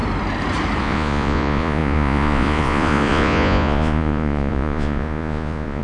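A car passing close by on the road, its engine and tyre noise swelling to a peak about three and a half seconds in, then fading.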